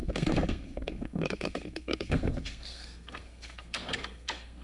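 A quick run of clicks, knocks and scrapes from handling, dense for the first two and a half seconds, then two isolated clicks near the end.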